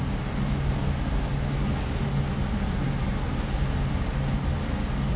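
A steady low hum under an even hiss of background noise, unchanging throughout, with no speech.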